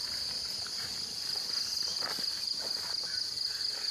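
Steady, high-pitched insect chorus in tropical forest, with a few faint rustles and snaps.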